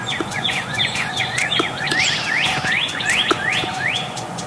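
Birdsong: a quick series of short, rising whistled notes, several a second and overlapping one another, with a few faint ticks.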